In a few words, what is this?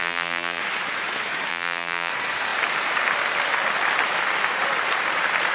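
applause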